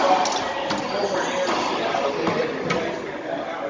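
Racquetball rally: several sharp hits at uneven intervals as the ball is struck by racquets and rebounds off the court walls, over background chatter.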